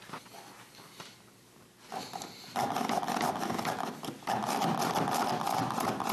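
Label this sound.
clicking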